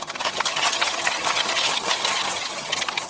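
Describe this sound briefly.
Dry Lucky Charms cereal pouring into a paper bowl: a dense, continuous patter of many small pieces landing.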